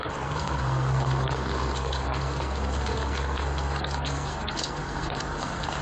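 European badgers foraging and eating on a lawn: many small irregular clicks and crunches of chewing, over a steady low hum.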